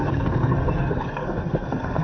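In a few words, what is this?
scuba bubbles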